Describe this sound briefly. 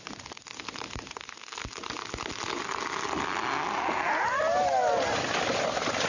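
A cut manii tree (Maesopsis eminii) giving way and falling: sharp cracks of splitting wood.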